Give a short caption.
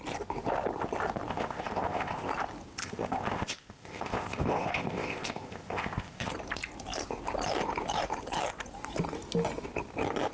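Close-miked eating of Chapagetti black-bean instant noodles: wet, sticky chewing and lip smacks.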